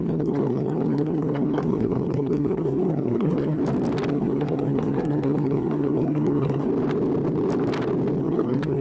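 Loud, steady rush of wind buffeting the microphone of a camera riding on a moving bicycle, with scattered sharp clicks and rattles from the bike over the path.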